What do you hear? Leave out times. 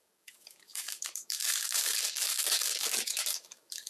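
Foil trading-card pack wrappers crinkling and tearing as packs are ripped open by hand, in two spells.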